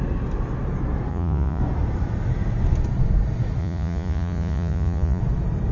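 A car driving slowly through city streets, heard from inside the cabin: a steady low engine and road noise.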